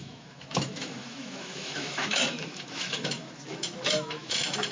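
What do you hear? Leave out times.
Plastic folding table with a metal frame being picked up and handled.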